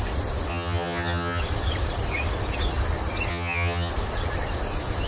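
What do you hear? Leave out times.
Savanna nature ambience: steady insect buzzing with scattered short bird chirps over a low wind rumble.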